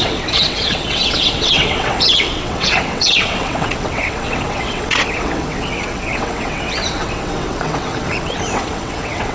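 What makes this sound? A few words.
bird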